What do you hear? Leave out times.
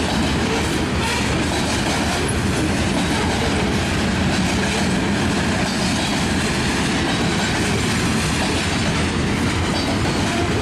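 Freight train of covered hopper cars rolling past at steady speed: a continuous rumble of steel wheels on rail with clacking over the rail joints.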